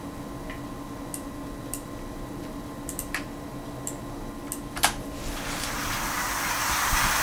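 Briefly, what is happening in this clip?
Scattered computer mouse and keyboard clicks at an editing workstation.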